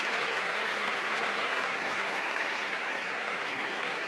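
Crowd applauding steadily, easing off slightly near the end.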